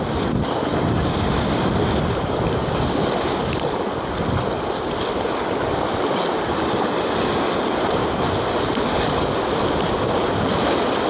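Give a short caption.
Whitewater rapids rushing and splashing over a kayak's bow, with wind buffeting the microphone.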